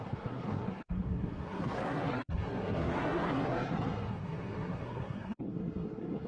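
Small sea waves washing onto a sandy beach, with wind buffeting the microphone. The sound breaks off for an instant three times.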